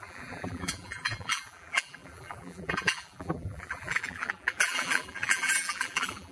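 Slotted metal plates clinking and clattering against one another as they are picked up and handled, a string of separate metallic knocks that comes thicker and louder about four and a half seconds in.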